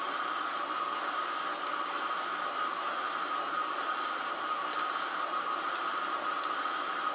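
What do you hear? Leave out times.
Microcut BNC-6500 heavy-duty flat-bed lathe turning a large metal workpiece: a steady machining whine over a hiss, with faint scattered ticks.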